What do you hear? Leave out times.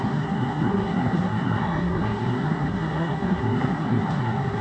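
Steady mechanical hum and hiss, with several unchanging tones in it.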